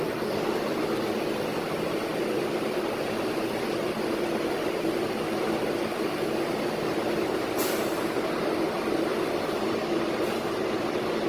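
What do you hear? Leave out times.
R188 subway train standing at the platform with a steady hum from its equipment; after a cut, a steady high tone and a faint rising electric whine from its traction motors come in as it starts to pull out.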